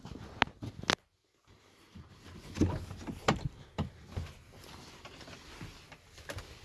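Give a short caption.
Scattered clicks and knocks of a pickup truck's door and cab being handled as someone gets in beside the steering column, with the engine off.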